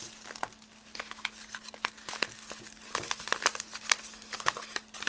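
Kraft paper bag crinkling as it is handled and opened, a scatter of short, sharp crackles and rustles. A faint steady hum runs underneath.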